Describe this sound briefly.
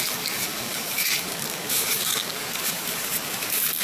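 Origami paper crinkling and rustling as fingers crease and tuck the folds of a paper star, with a few sharp ticks.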